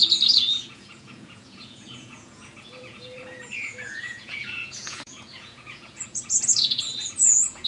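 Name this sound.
bird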